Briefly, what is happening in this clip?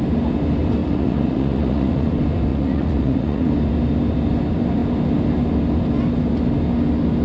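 Airbus A320 engines and rushing air heard inside the passenger cabin during the climb after takeoff: a loud, steady drone with a constant low hum running through it.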